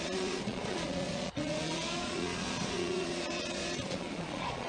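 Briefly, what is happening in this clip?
Simulated car engine sound from an RC engine-sound module (Sense Hobby) on a 1/10 Tamiya TT-02 drift car, revving up and falling back again and again with the throttle.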